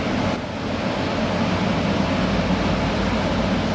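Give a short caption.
Regional train of double-deck coaches hauled by a red electric locomotive running out of the station, a steady rumble of wheels on rails with a faint motor hum.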